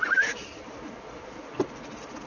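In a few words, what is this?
whistle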